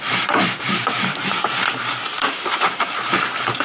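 Marker writing being wiped off a whiteboard by hand: a run of uneven rubbing strokes across the board, with a few light knocks and one sharper knock a little past halfway.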